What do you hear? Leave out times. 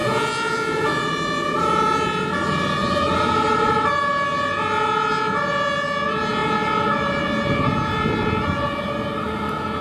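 Two-tone sirens of several fire engines on an emergency run, more than one sounding at once and out of step, each stepping back and forth between two pitches.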